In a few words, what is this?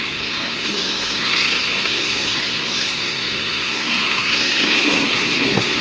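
ambient noise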